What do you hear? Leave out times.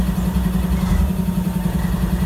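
Diesel freight locomotive running steadily in a rail yard, a strong steady hum over a low rumble.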